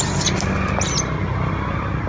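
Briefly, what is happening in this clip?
Young long-tailed macaques giving short, very high-pitched squeals.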